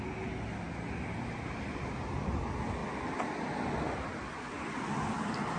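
Road traffic passing on a busy multi-lane road: a steady hum of tyres and engines from passing cars, growing a little louder near the end.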